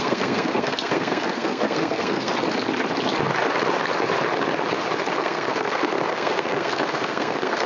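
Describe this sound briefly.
Heavy rain falling steadily, an even hiss throughout.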